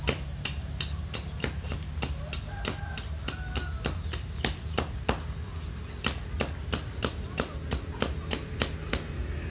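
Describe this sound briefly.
A large blade cutting and trimming thin bamboo pieces.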